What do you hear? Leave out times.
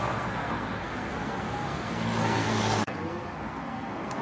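Road traffic: a steady hum of vehicle engines and tyres.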